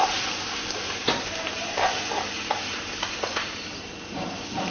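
Gram flour sizzling and bubbling in hot oil in a small tadka pan, stirred with a metal ladle that clicks and scrapes against the pan a few times.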